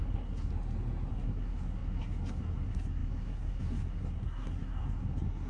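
Steady low rumble of an idling vehicle heard from inside the cab, with a few faint clicks and mouth sounds from chewing a burger.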